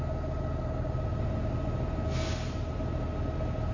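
A machine running steadily, a constant drone with a steady whining tone over a low rumble, and a brief hiss about two and a half seconds in.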